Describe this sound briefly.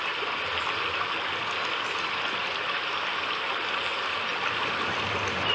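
Steady rushing of water flowing in a stream.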